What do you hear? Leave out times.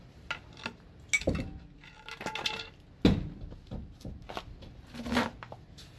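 Scattered metal clanks and knocks from a pry bar and tools working on a heavy truck's rear wheel end and brake drum, with bird calls, crow-like caws, at times.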